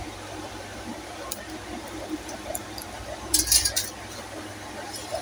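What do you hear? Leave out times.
Kitchen preparation sounds: a few short sharp clinks and taps, like utensils against a bowl.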